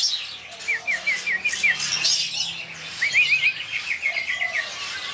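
Caged songbird singing runs of quick, short, downward-slurred chirps: a short run about half a second in and a longer run of about ten notes past the middle. Other caged birds call in the background.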